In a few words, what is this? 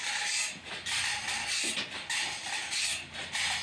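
bar striking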